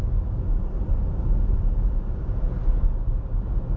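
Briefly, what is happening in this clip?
Steady low rumble of a car driving on a paved road, heard from inside the cabin: tyre and engine noise.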